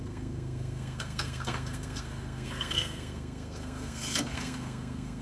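Steady low hum under a few faint clicks and rubs of metal tooling being handled while a bowl gouge is set in a grinder sharpening jig.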